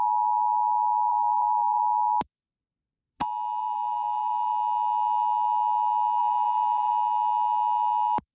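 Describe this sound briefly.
Emergency Alert System tones over a radio broadcast.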